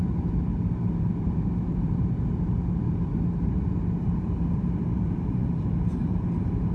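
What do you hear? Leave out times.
Cabin noise of a Boeing 737-900 on descent: its CFM56-7B turbofans and the rushing air make a steady low drone with a constant hum.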